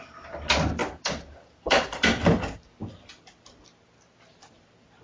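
Handling noise: a cluster of sharp knocks and clacks about half a second in, another about one and a half seconds in, then a few faint clicks.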